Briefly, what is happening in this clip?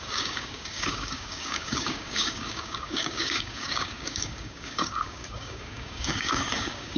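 A young African elephant feeding on hay and cut grass: faint, irregular crunching and rustling as the trunk gathers and breaks the stalks and the elephant chews.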